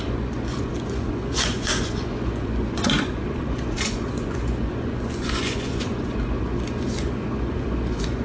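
A knife cutting an onion on a cutting board, and its dry skin being peeled off by hand. There are a few short, crisp strokes and crackles, the loudest about one and a half and three seconds in.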